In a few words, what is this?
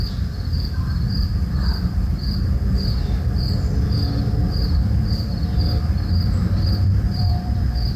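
cricket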